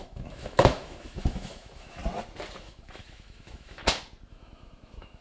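Cardboard shipping box flaps being pulled open by hand and a paper packing slip lifted out and handled: rustling, with a sharp snap about a second in and a louder one about four seconds in.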